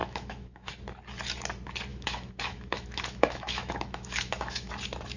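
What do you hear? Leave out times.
A metal spoon stirring thick, lumpy funnel-cake batter in a plastic bowl: quick, irregular clicks and scrapes of the spoon against the bowl and through the batter.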